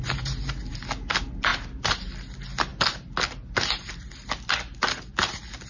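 A deck of oracle cards being shuffled by hand: a run of quick, crisp card flicks and slaps, about three a second, some louder than others.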